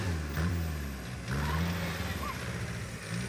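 Belarus tractor's diesel engine revving up and dropping back several times under heavy load while it strains to pull a loaded trailer out of deep mud.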